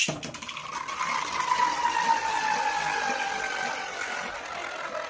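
Beyblade Burst spinning top launched with a sharp rasp of its launcher, then whirring on the floor of a plastic stadium, its tone falling slowly as the top loses speed.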